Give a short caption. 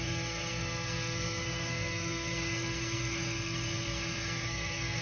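CNC mill spindle running steadily, with a constant hiss of air-oil mist blowing on the tool, as a thread mill slowly cuts an M5 thread in 15% cobalt carbide. The machine's hum holds several steady tones without change.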